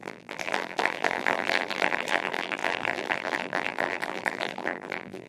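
Audience applauding, many hands clapping, starting just after the start and dying away near the end.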